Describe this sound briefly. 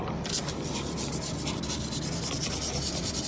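Continuous soft rubbing and scratching.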